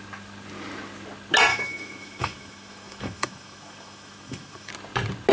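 Sharp metallic clicks and clunks from handling a Bell & Howell 8D 655 16mm film projector, two of them loud and one followed by a brief ring, over a steady low hum.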